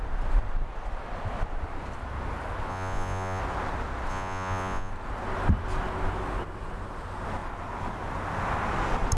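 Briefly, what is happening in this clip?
Wind blowing on a handheld camera's microphone outdoors.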